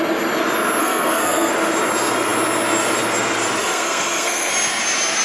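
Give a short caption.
Electric ducted fan of an RC jet (a JP 90mm metal fan on a 6S battery) whining in flight as the model passes.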